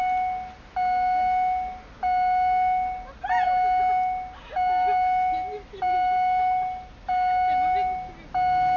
Poznan, Strozynskiego street. - fright train crossing
a long fright train passes quickly. recording right at the barrier. a group of students waiting for the train to pass. after the barrier opened there were some glitchy noises coming from the mechanism. you can hear them around 1:45 - 1:50. (sony d50)
Poznań, Poland